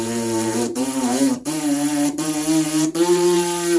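A tuba player buzzing his bare lips without the mouthpiece: about five buzzed notes with brief breaks between them, stepping upward in pitch. This lip buzz is the vibration that makes the sound of a brass instrument.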